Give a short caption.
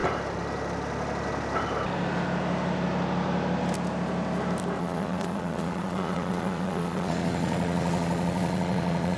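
John Deere 755 compact tractor's three-cylinder diesel engine running while the loader's pallet forks press down on a garden tractor tire to break the bead; its steady hum shifts up and down in steps as the hydraulics work.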